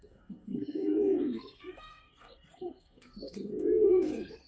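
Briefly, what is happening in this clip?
Magpie Pouter pigeons cooing.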